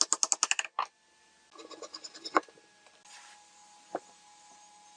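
A wooden mallet tapping a steel chisel into pine: a rapid run of sharp strikes, about ten a second, at the start, then a shorter run of taps about two seconds in ending in a louder blow. A single sharp knock follows a little after four seconds.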